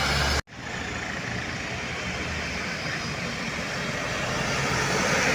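Road traffic on a wet street. A car passes close, then the sound cuts out briefly about half a second in. A Mercedes-Benz Sprinter minibus then drives up and passes close by, its engine and the hiss of its tyres on the wet road growing louder toward the end.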